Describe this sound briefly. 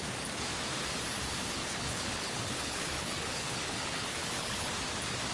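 Steady hiss of rain falling around the campsite.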